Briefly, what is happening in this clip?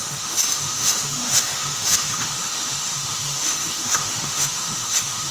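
Sliced Sumenep shallots deep-frying in a large wok of hot oil.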